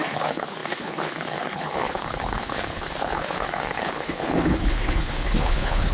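Skis sliding and scraping over groomed snow, with wind buffeting the camera microphone; the low rumble of the wind gets much louder about four and a half seconds in.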